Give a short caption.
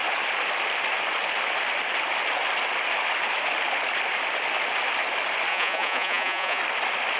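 Small stream rushing over rocks, a steady, even splashing rush of water.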